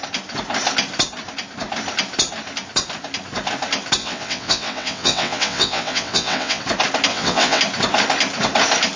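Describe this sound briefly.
1911 Langwill Bros single-cylinder stationary engine, an early Lister L type rated 5 HP at 450 rpm, running with a steady beat of sharp strokes and mechanical clatter.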